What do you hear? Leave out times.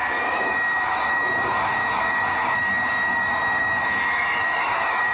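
Handheld hair dryer running steadily, blowing air with a constant high whine over its rush.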